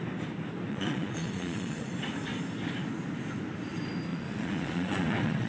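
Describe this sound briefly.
Intermodal freight train's container well cars rolling past.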